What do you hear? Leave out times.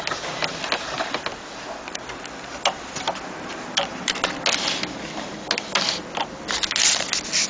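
Handling noise of a shellac 78 rpm record being drawn from its paper sleeve and laid on a gramophone turntable: scattered clicks and knocks.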